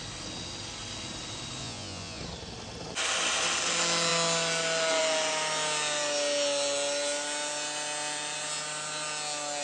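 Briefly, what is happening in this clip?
Corded angle grinder cutting through the school bus's sheet-steel wall.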